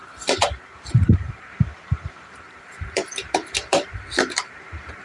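Tarot cards being shuffled by hand and laid down on a cloth-covered table: a scattered run of quick card snaps and taps, with a few soft thuds a little under a second in.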